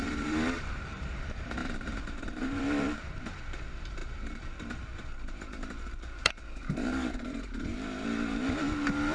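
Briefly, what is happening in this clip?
2015 KTM 250 SX two-stroke dirt bike engine, heard from a handlebar-mounted camera, revving up and dropping off again and again as the bike is ridden. Wind rumble on the microphone runs underneath.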